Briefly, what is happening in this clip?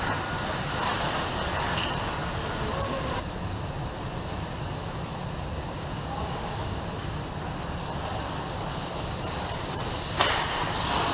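Ice rink during hockey play.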